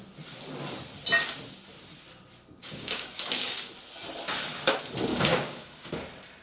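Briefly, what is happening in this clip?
Steel mesh carrier panels clanking and scraping as they are handled in their cardboard packing.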